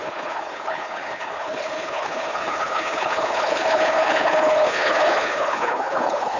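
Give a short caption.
Miss Geico RC speed boat running at speed: a steady motor whine over the hiss of spray off the hull.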